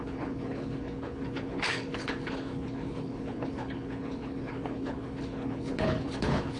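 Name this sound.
hammer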